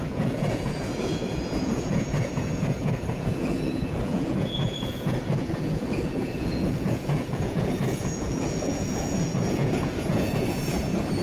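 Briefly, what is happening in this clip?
Passenger trains rolling over the switches of a busy station approach: a dense clatter of wheels over rail joints and points.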